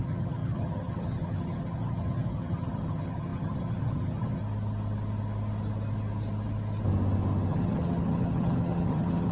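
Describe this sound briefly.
Cessna 182's piston engine and propeller droning steadily as heard inside the cabin.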